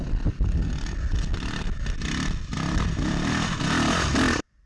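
85cc two-stroke dirt bike engine running hard under throttle while being ridden, with knocks and clatter from the rough ground; the sound cuts off suddenly near the end.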